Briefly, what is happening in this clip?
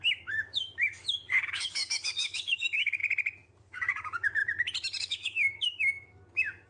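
A cucak ijo (green leafbird) singing in long, fast runs of varied chirps, whistles and trills packed with mimicked phrases, broken by brief pauses.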